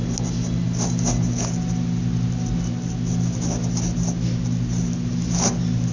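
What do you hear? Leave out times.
Hands working slime close to the phone's microphone: scattered small clicks and crackles over a steady low hum. Three sharper clicks stand out.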